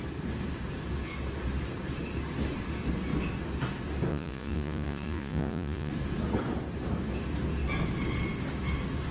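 Train running along the track: a steady low rumble with occasional clicks and a brief squeal about eight seconds in.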